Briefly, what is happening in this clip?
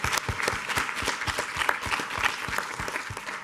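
Audience applauding.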